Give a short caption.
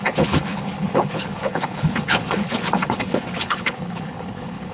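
Engine oil dripping and trickling from a lawn mower's open drain hole into a drain pan.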